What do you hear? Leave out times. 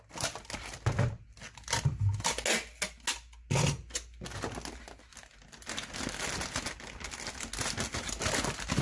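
A plastic poly mailer bag crinkling as it is handled, with packing tape pulled off the roll and torn several times to tape the bag's adhesive flap and corners shut.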